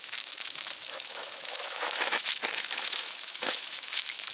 Lithuania, ants in sands
small sandy anthill and little workers in it (recorded with contact microphones)
5 August 2011, ~19:00